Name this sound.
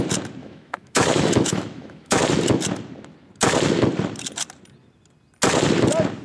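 rifle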